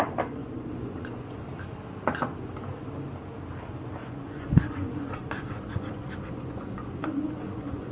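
Metal spoon scraping and clinking against a ceramic bowl while stirring flour and water into a thin slurry. Scattered short taps, with a louder low thump about four and a half seconds in, over a steady low hum.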